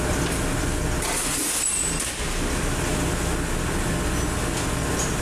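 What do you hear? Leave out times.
Steady low drone of commercial kitchen ventilation.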